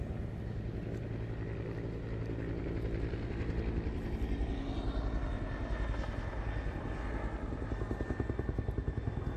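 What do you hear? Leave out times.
Heavy bulldozer diesel engine running steadily.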